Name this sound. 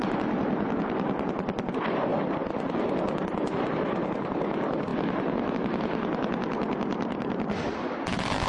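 gunfire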